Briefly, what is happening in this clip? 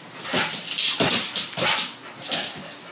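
A young dog play-fighting on a hardwood floor: a string of short, irregular scuffling and scrabbling sounds from its paws and body, with small dog noises among them.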